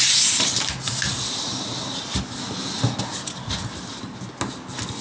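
Sheet of origami paper rustling for about a second as it is lifted and folded backwards, then softer scraping and faint taps as the fold is pressed flat against the table.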